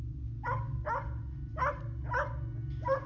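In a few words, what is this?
dog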